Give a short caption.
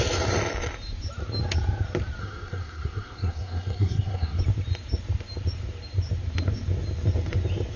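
Wood fire burning inside a tanoor oven.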